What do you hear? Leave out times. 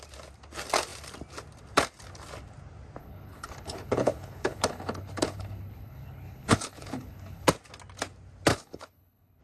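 Ariat Rambler boots stomping down again and again on a small Sylvania LCD TV, its plastic case cracking and breaking under the heels.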